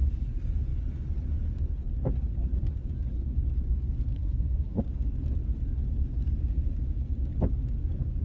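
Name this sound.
windshield wiper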